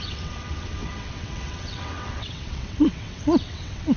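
A faint steady hum of several tones that stops about halfway through, then three short, low hooting calls about half a second apart. Faint high chirps of small birds sound in the background.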